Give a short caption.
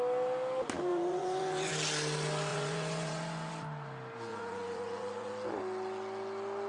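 McLaren 720S twin-turbo V8 with a non-valved titanium double X-pipe exhaust and catless downpipes, heard from outside, accelerating hard. The pitch rises through each gear and drops sharply at every upshift.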